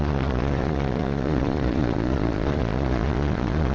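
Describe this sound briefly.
Formula Ford single-seater race car at speed, its engine note climbing again and again as it accelerates, over a constant rush of wind and road noise.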